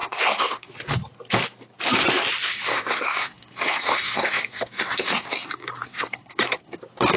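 Cellophane wrapping on a 2013 Select trading-card pack crinkling and tearing as it is stripped off, mixed with clicks and taps from handling the small cardboard pack box. The longest run of crinkling starts about one and a half seconds in, and a shorter one follows near the middle.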